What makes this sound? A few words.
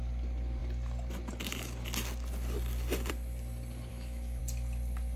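freezer frost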